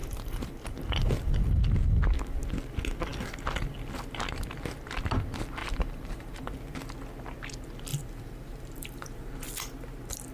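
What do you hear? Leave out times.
Close-miked eating: crisp crunching bites and chewing.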